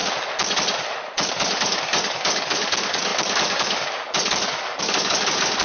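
AR-15 rifle in .300 Blackout firing a long, rapid string of shots, several a second, with a few short pauses, loaded with handloads built on .30 Carbine bullets. The echo of the last shot fades away near the end.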